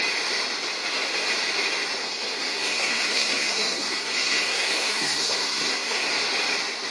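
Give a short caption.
25T passenger coaches of a through train running past without stopping: a loud, steady rush of steel wheels on rail and moving air.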